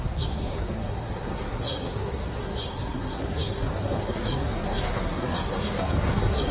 Αντίκα, Ξάνθη, Ελλάδα - Metropolitan Square/ Πλατεία Μητρόπολης- 13:45
Light traffic, birds singing, person talking distant.
Περιφερειακή Ενότητα Ξάνθης, Περιφέρεια Ανατολικής Μακεδονίας και Θράκης, Αποκεντρωμένη Διοίκηση Μακεδονίας - Θράκης, 12 May 2020, 13:45